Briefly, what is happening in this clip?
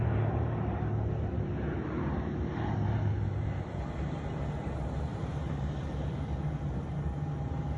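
Aircraft engine noise across an airfield.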